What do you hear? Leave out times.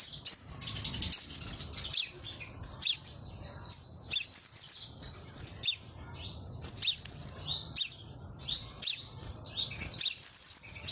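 Male crimson sunbird singing.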